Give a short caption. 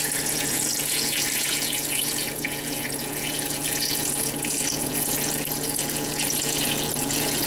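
Water pouring in a steady stream from a plastic pitcher into a large stockpot, splashing over chicken pieces and chopped celery, carrots and onions as the pot is filled to start a chicken stock.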